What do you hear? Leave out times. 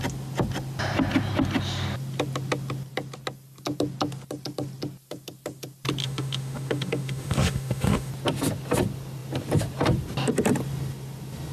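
Sharp clicks of car interior buttons and switches being pressed one after another, over a steady low hum.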